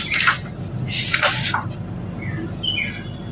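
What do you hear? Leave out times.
Sheets of drawing paper rustling several times as they are handled and turned over, with small birds chirping now and then in the background.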